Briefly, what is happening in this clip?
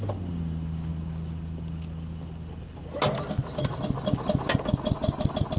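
Wood chipper's small gasoline engine pull-started.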